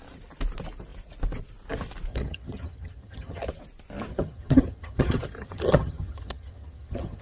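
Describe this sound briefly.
Irregular knocks and thumps of people moving about on a small outrigger boat's deck.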